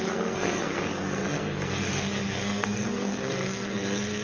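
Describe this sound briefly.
Several small derby cars' engines revving up and down over one another, with a few crunching impacts as the cars ram each other.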